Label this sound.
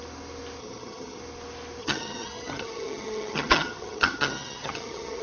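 forging press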